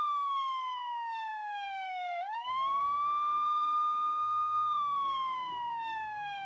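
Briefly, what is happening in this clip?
Portable car-roof siren wailing: a high steady tone slides down, sweeps quickly back up, holds and slides down again.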